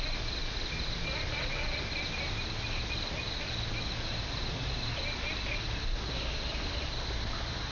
桃米溪, Puli Township - Frog sounds
Frog sounds, Next to the stream
Puli Township, Nantou County, Taiwan